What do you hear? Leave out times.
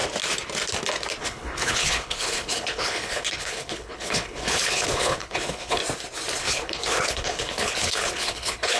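Origami paper crinkling and rustling under the fingers as it is folded and creased by hand: a faint, irregular run of small quick crackles.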